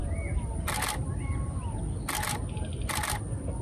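Canon 5D Mark IV DSLR shutter firing in three short bursts of clicks: about a second in, at about two and a third seconds, and just after three seconds.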